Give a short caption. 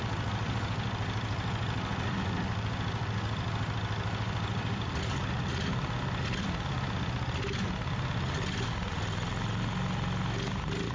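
Harbor Freight Predator 420cc (13 hp) single-cylinder engine running steadily on its stock exhaust, freshly fitted with a new jet and air filter, with no bogging.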